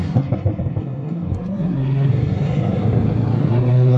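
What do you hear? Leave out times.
Tuned Audi RS7 C8's twin-turbo 4.0 V8 pulling along at low speed.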